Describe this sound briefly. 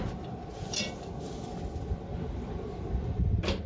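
Metal clatters from a cast-iron Dutch oven and its wire handle being lifted off a grill grate.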